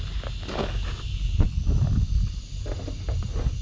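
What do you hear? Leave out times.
Footsteps crunching on gravel.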